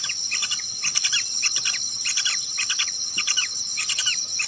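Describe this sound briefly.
Steady high trilling of crickets.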